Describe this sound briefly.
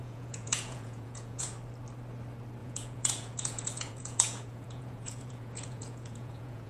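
Snow crab leg shell crackling and clicking as it is broken and the meat is picked out by hand. The small clicks are scattered.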